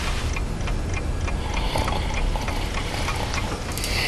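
A clock ticking steadily in a quiet room, faint, over a low hum of room tone.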